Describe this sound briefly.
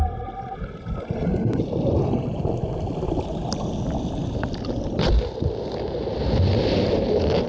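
Underwater sound picked up by an action camera: a muffled rush of water and bubbles with scattered clicks and knocks.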